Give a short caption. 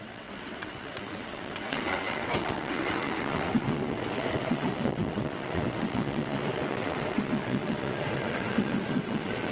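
New York City Subway R160 train pulling in and braking to a stop: its wheels rumble and clatter over the rails, and the traction motors' whine falls in pitch as it slows.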